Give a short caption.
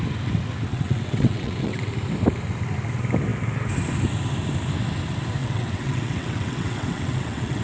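Small motor scooter engines running steadily as the bikes ride through shallow floodwater on a street.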